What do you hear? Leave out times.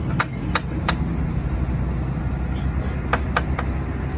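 Steady low engine hum from a motor running nearby.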